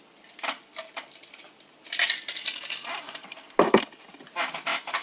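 Handling noises from a clear plastic drinking cup: crinkling and rustling, then one sharp knock about three and a half seconds in as it is set down on a hard surface, followed by a little more rustling.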